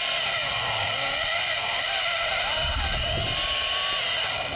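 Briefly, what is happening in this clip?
Stanley hydraulic chainsaw cutting through a wooden dock piling underwater, heard through the water as a loud, steady whine whose pitch wavers slightly as the chain bites. It is a slow cut through this piling.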